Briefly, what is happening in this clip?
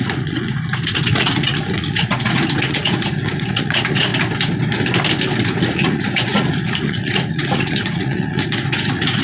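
Rain and hail pelting an RV's roof: a steady rush of rain with many sharp, irregular ticks of hailstones striking.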